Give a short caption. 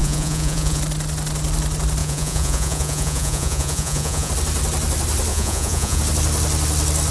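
A steady, low engine drone.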